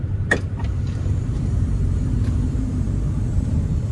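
Low, steady rumble of a car heard from inside its cabin as it moves slowly, with a single sharp click about half a second in.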